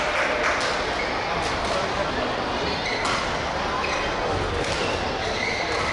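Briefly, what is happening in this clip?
Busy indoor badminton hall ambience: voices and chatter, with many short sharp clicks of rackets striking shuttlecocks.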